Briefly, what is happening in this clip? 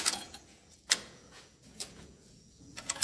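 Rapid, irregular runs of sharp clicks, typical of edible-nest swiftlets echolocating in the dark nesting house. The clicks come in two main bursts with a quieter stretch between them.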